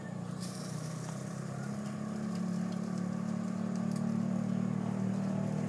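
Steady low motor hum from the automatic lechon roaster's motorized spit turning the whole pig, growing slightly louder, with a few faint crackles.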